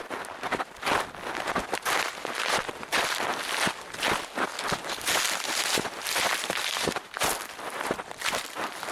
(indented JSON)
{
  "title": "Largu, walking on the straws and garbage. - Largu, walking on the straw and garbage.",
  "latitude": "44.98",
  "longitude": "27.14",
  "altitude": "42",
  "timezone": "GMT+1"
}